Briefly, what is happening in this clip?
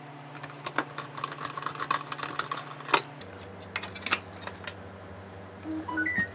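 Screwdriver driving a small screw into 3D-printed plastic engine parts: a run of light clicks and ticks with a few sharper knocks, over a low steady hum.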